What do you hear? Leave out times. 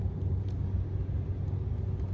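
Airliner jet engines at climb-out thrust just after takeoff, heard from inside the cabin: a loud, steady low rumble with a constant hum in it.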